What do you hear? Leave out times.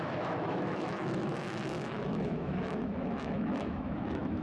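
F-35A Lightning II's afterburning turbofan jet engine running at high power with the afterburner lit, a loud steady noise.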